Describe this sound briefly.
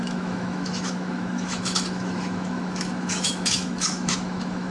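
Metal screw bands being twisted onto glass canning jars: scattered short metallic clicks and scrapes, a few at a time, over a steady low hum.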